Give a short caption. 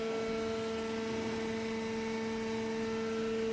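Hydraulic baler's electric motor and hydraulic pump running.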